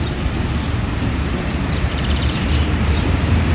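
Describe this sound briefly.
Sparrows chirping.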